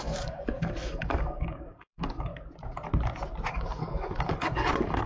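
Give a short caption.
Cardboard trading-card boxes being handled and set down on a table: a run of irregular clicks, taps and knocks.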